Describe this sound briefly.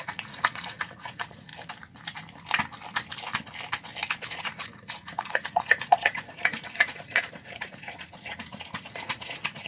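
A dog eating soft chicken and egg rice from a plastic tub: wet chewing and smacking with many quick, irregular clicks, and a few louder ones now and then.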